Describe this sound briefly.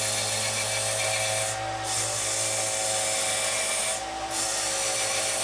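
Small benchtop belt sander running while the fret-wire ends on a wooden ukulele neck are pressed against the belt, grinding the metal nubs flush with the sides of the neck. Over a steady motor hum.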